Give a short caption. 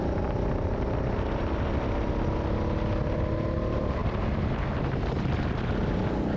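Go-kart engine heard from the driver's seat, running hard, its pitch climbing steadily along the straights and falling sharply several times as the kart slows for corners.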